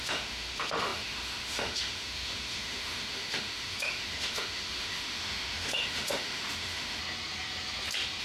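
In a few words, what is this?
hand tool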